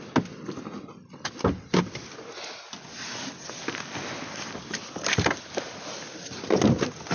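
Handling noise as a phone is moved about inside a car: a few sharp knocks early, then rustling and a cluster of louder knocks and bumps near the end as a person shifts and moves to get out.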